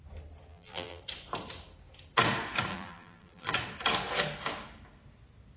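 Door chain lock being worked: the metal chain rattling and its slide knob clacking in the track, a run of sharp clicks and rattles, the loudest clack about two seconds in.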